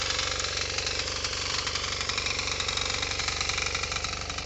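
KisanKraft 350D power tiller's engine running steadily with a fast, even beat while the tiller earths up soil along sugarcane rows.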